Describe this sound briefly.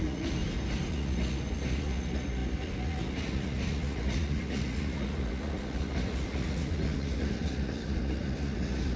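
Container freight train rolling past.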